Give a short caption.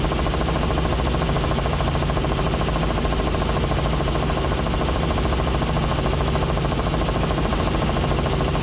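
Helicopter in flight: steady rotor and engine noise with a fast, even beat from the blades and a steady high whine.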